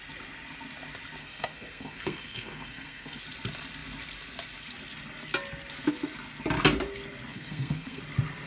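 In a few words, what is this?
water tap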